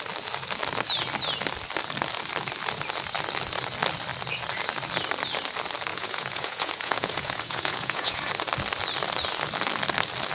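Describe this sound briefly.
Steady rain falling on garden foliage and ground, a dense even patter.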